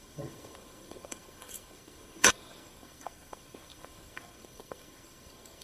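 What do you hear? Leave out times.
Close-up eating sounds of two people chewing mouthfuls of instant noodles and fried chicken, with scattered clicks of forks on plates.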